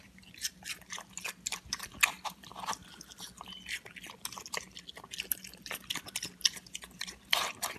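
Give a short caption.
Mini pig chewing watermelon chunks with open-mouthed smacking: a rapid, irregular run of wet clicks and smacks.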